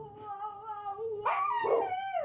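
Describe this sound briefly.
Siberian husky howling: a run of long drawn-out howls.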